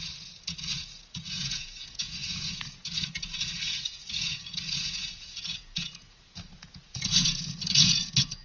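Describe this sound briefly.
Gravel being raked and spread by hand, irregular crunching and scraping strokes.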